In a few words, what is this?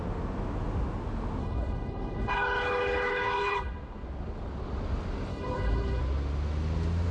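car horn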